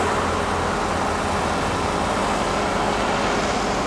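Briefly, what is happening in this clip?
Steady mechanical din of diesel construction machinery, excavators and a dump truck, running at a building site, with a constant low hum under an even rumble.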